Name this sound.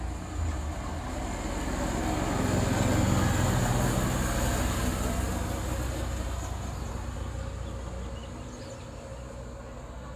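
vehicle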